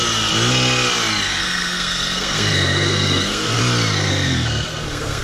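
Honda CBF150's single-cylinder four-stroke engine revving under load, its pitch rising and falling several times as the throttle is worked, with the bike pulling along a rough dirt track. The revs drop away about four and a half seconds in.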